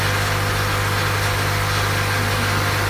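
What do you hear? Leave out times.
A steady low hum over a faint even hiss.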